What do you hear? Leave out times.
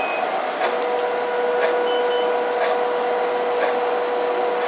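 Ka98V satellite antenna's motor driving the dish's elevation up.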